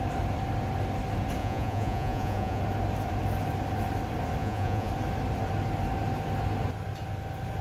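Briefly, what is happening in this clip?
Steady low machine hum of commercial kitchen equipment.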